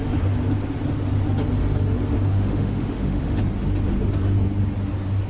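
A steady, loud low rumbling drone that holds the same pitch throughout, with faint ticks about one and a half and three and a half seconds in.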